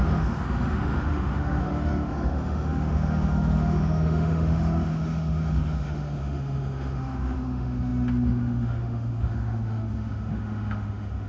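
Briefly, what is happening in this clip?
Race car engine heard from an onboard camera, running hard and steady on the oval.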